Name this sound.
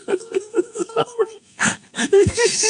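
laughter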